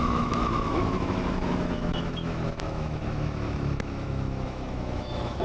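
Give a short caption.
A motorcycle engine heard from the rider's own bike, running at road speed over a steady rush of wind. The engine note rises and falls again and again as the rider accelerates, shifts gears and rolls off through traffic.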